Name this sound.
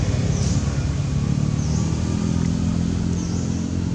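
vehicle engine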